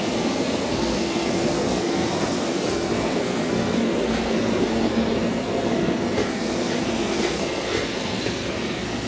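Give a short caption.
Bed bug heat-and-steam treatment equipment running steadily: a constant machine hum under a loud, even hiss.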